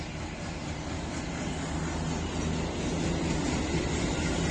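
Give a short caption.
ALCO diesel locomotive passing close by, its engine drone growing steadily louder as it comes up and goes past.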